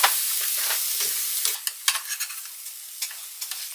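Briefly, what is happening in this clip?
Banana pancakes sizzling in butter in a frying pan as they are flipped, with sharp clicks and scrapes of the utensil against the pan.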